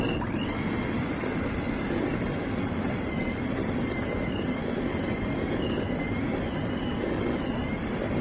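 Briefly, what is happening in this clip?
Electric hand mixer running, its motor whining steadily as the wire beaters cream butter in a stainless steel bowl.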